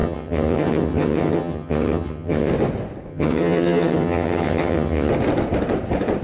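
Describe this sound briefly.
Dense barrage of fireworks and firecrackers: many sharp bangs in quick succession, each trailing off in echo.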